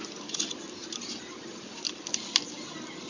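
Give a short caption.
Compressed baking soda crumbling and crunching as fingers squeeze it, a run of faint irregular crackles with a few sharper crunches.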